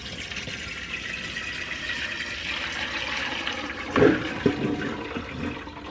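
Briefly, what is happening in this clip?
Broth poured in a steady stream from a large stock pot into a colander lined with coffee filters, splashing and growing louder as the pour goes on: straining the broth.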